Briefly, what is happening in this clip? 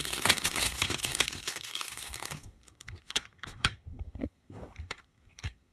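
Plastic wrapping being torn and crinkled off a DVD jewel case in two long stretches of dense crackling.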